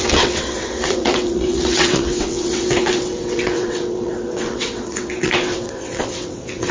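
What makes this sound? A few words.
footsteps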